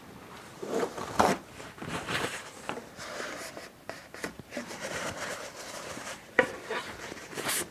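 Paper towel rubbing over a glued wooden joint, wiping away glue squeeze-out in short, irregular strokes, with a few light knocks.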